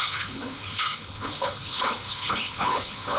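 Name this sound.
frying food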